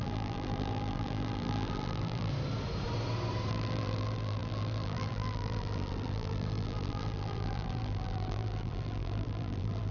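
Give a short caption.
Late model stock car's V8 racing engine heard from inside the cockpit, running hard under race load.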